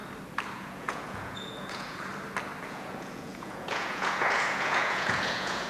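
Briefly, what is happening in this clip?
Table tennis rally: the celluloid ball ticks sharply off the bats and table in a string of separate hits, some with a short ringing ping, echoing in a large sports hall.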